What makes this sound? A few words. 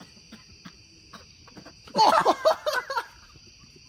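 gagging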